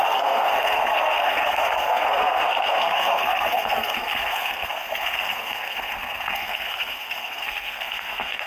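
Rushing noise with many scattered clicks and rattles from a camera carried along a rough, wet dirt track, fading over the second half.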